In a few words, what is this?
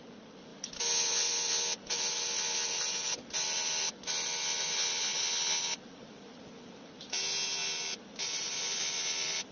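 TIG welder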